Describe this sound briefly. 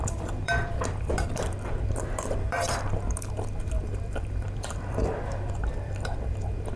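Close-up eating sounds: chewing, and a steel spoon clinking and scraping against a stainless steel bowl and plate in many short, sharp strikes.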